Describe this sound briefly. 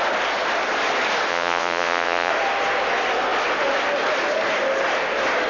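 A live theatre audience applauding, a dense steady clapping that starts abruptly, with faint voices in the crowd.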